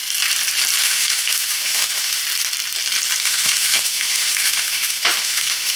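Leftover ghee tempering sizzling steadily in a pan under chopped dhokla pieces and vegetables, with a few sharp crackles.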